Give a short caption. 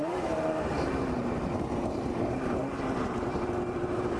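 Arctic Cat ZR 800 snowmobile's two-stroke engine running at a steady idle.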